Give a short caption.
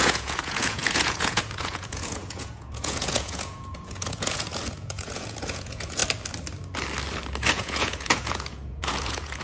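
Foil-lined plastic snack bags of popcorn crinkling and rustling as they are picked up, shuffled and set down by hand. The crackling is continuous and irregular, with a couple of short pauses.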